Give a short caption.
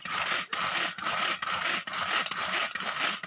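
A hand-pull cord food chopper being worked.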